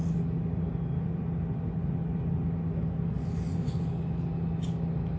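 Flea brush drawn through a Bernese mountain dog's thick coat in three or four short scratchy strokes, over a steady low hum.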